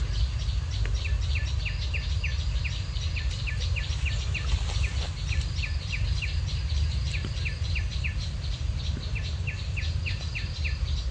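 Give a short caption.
Outdoor ambience.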